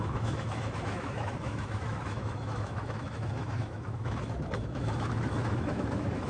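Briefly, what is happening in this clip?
A Cambodian bamboo train (lory) running steadily along the rails, its small engine giving a continuous low hum over the rough noise of the ride.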